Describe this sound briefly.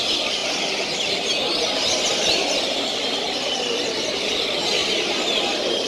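Many caged double-collared seedeaters (coleiros) singing at once: a dense, overlapping chorus of quick high chirps and trills that never lets up, over a steady lower background din.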